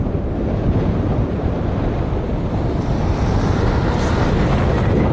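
Steady, loud wind noise on a GoPro HERO5 Black's microphone from the airflow of a paraglider in flight. It is a constant low rushing buffet with no break.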